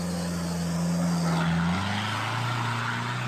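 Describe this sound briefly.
Toyota Hilux Surf's engine pulling off-road.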